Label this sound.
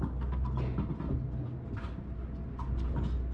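dog claws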